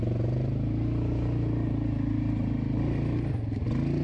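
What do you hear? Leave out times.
ATV engine running at a steady pace while the quad rolls along a dirt trail.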